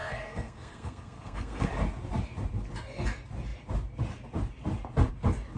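Irregular soft thumps and rustling of a person getting up and stepping about on a mattress, with the louder thuds about two seconds in and near the end.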